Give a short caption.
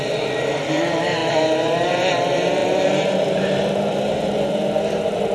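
Distant Rotax two-stroke racing kart engines. Several overlapping engine notes rise and fall in pitch as the karts accelerate and lift off around the circuit.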